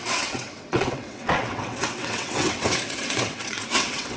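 Clear plastic bags of Lego pieces crinkling and rattling as they are picked up and moved, with a string of sharp irregular clicks from the bricks inside.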